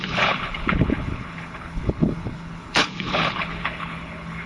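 DPMS AR-15-style rifle in .223 firing two shots about three seconds apart, each sharp crack followed by echoes.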